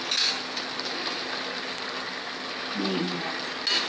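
Two short clinks of metal kitchen utensils against the pot: one a moment after the start and a sharper, louder one near the end. A faint steady hum runs underneath.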